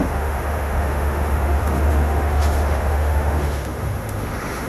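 Water splashing and sloshing as a bow-shot silver carp is grabbed by hand and hauled against the side of an aluminium boat, over a low rumble that stops about four seconds in.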